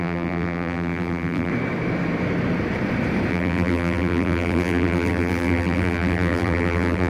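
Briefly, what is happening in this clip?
Engine and road noise inside a moving vehicle's cabin.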